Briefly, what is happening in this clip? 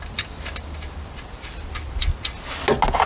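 A wrench clicking and clinking against a fastener at a car's oil sump: scattered, irregular sharp metallic clicks, some ringing briefly, with a little scraping and handling noise in between.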